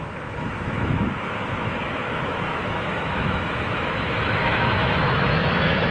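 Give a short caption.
Airliner on final approach passing low overhead.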